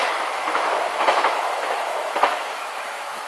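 A train moving away after passing, its wheels clacking over rail joints about once a second as the running noise fades.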